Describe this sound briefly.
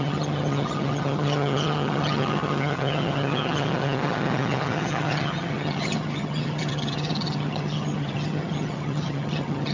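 Grey-capped pygmy woodpeckers calling at the nest: short, sharp, high notes scattered throughout.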